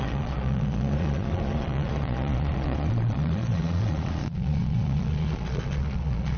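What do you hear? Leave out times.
Toyota Tacoma V6 rock crawler's engine running at low revs under load, its pitch rising and falling as the truck crawls over boulders.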